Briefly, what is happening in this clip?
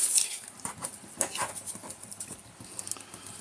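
Hard plastic action figure being handled: light clicks, taps and rustles as its limbs are worked and it is stood on a tabletop.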